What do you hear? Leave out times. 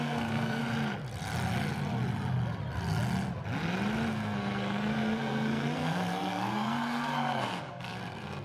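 Engines of two modified full-size demolition derby cars revving up and falling back again and again as the cars push against each other, with scattered sharp bangs of metal hitting metal.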